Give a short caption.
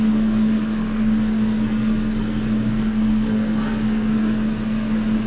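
Steady low mechanical hum at an even level, with a few faint short sounds scattered over it.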